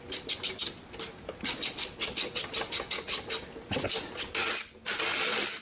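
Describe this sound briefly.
Socket ratchet clicking rapidly in quick runs as a bolt on a tractor's housing cover is turned.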